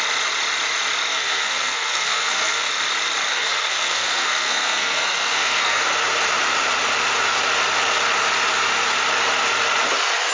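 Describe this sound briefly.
Reciprocating saw with a metal-cutting blade cutting through the bolt of a jammed car door lock.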